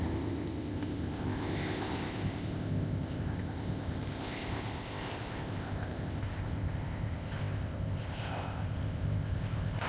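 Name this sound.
boat engine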